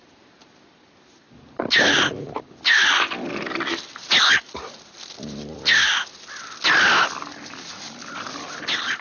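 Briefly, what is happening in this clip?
Coyote and ringtail fighting.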